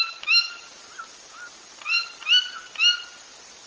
Hato Corozal, Casanare, Colombia - Tucan
17 April, 08:00